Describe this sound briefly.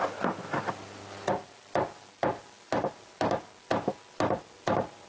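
Hammer blows on the inside of a Vauxhall Insignia's rear wheel arch, knocking out a dent in the metal panel.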